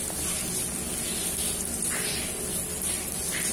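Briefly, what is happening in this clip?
An egg omelette with sausage slices and scallions sizzling in a frying pan: a steady hiss with small crackles popping irregularly throughout.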